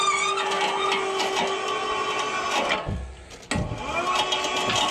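Electric winch motor running and hauling on a cable. It whines up to a steady pitch, stops about three seconds in, then starts again with a rising whine a moment later.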